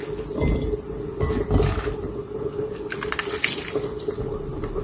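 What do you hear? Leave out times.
Salted diced onion squeezed by hand over a glass bowl: soft wet squelching, with brine dripping and trickling back into the bowl and scattered light clicks. A steady faint hum runs underneath.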